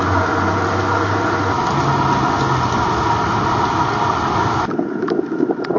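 Light rain falling, an even hiss with a low steady hum underneath; about four and a half seconds in it changes to quieter, scattered drips.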